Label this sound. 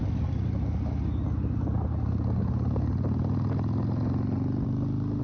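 motorcycle engine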